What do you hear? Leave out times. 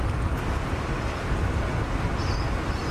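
Tram running with a steady low rumble, a few short high chirps heard over it.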